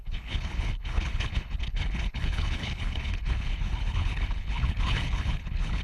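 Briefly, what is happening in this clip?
Strong wind buffeting the camera's microphone on an exposed clifftop: a loud, uneven low rumble that swells and drops in gusts, with a few brief lulls.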